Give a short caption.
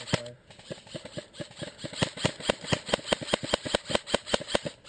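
Airsoft rifle firing in full-auto bursts.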